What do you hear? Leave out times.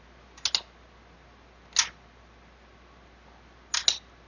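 Computer mouse clicks, about half a dozen scattered short clicks with two quick double clicks, over a faint steady low hum.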